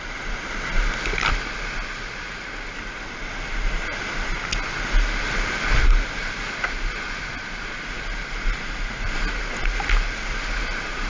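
Steady rush of big whitewater in a river at high water, heard from a kayak paddling through the rapid, with a few sharp knocks and splashes along the way.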